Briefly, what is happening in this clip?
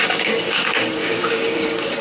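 Soft, irregular clicks and crackles of close-miked eating: chewing and fingers picking through French fries in a paper carton. A faint steady hum runs underneath.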